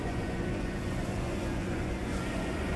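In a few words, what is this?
machinery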